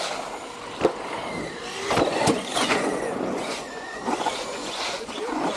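Radio-controlled model cars driving on a snowy track, their motors whining up and down in pitch as they speed up and slow, with a few sharp knocks, the loudest about half a second in.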